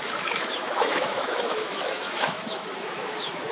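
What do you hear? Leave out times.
Shallow canal water sloshing and splashing as a long pole is prodded and pushed through a clog of floating debris, with scattered short knocks and rustles.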